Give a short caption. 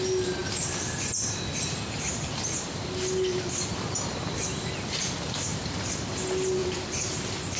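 Chorus of many birds calling from the trees, with dense short high chirps and twitters.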